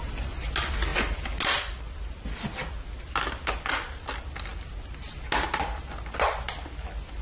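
Sharp plastic and metal clicks of a Blu-ray SteelBook being handled: the disc pressed onto its clear plastic hub, and the metal case snapped shut and set down on an acrylic stand. The clicks come in scattered ones and twos, with the loudest snap a little under one and a half seconds in.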